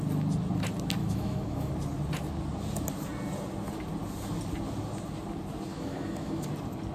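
A steady low rumble, with a few short light clicks and rustles from a tablet case and its plastic packaging being handled, mostly in the first half.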